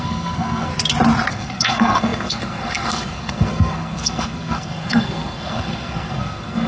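Live rice-field eels squirming and being grabbed by hand in a plastic basin with shallow water: irregular wet squelches, slaps and small clicks, over a low steady hum.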